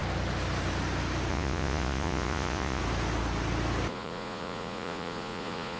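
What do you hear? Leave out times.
1957 Tatra 805 truck's air-cooled V8 engine running as the truck drives through floodwater.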